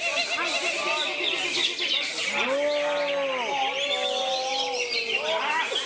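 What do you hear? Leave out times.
Cucak hijau (green leafbirds) in contest cages singing a dense run of quick, warbling, chattering phrases.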